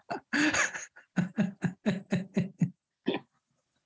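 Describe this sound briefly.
A man laughing.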